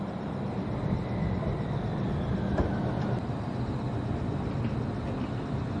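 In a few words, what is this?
tram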